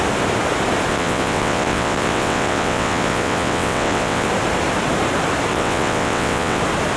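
Mountain waterfall cascading over boulders: a steady, unbroken rush of falling water.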